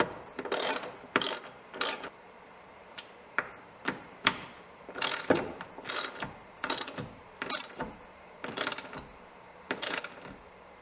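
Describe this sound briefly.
Hand ratchet wrench clicking as the nuts on a sailboat chainplate's bolts are tightened from below.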